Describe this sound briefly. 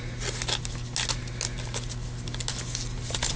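Soft crinkling and scattered light clicks of a trading card and a clear plastic card sleeve being handled, over a steady low hum.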